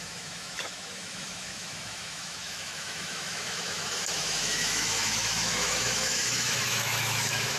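A motor vehicle engine running with a steady low hum, growing louder from about halfway through and peaking near the end. Two short sharp clicks stand out, one early and one about four seconds in.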